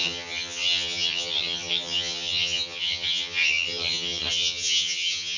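A flock of budgerigars chattering and chirping without a break, with wings flapping as birds take off from the perch.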